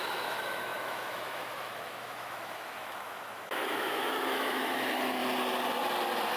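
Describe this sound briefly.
Aircraft noise from an airport perimeter.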